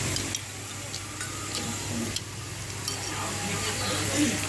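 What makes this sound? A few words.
motor hum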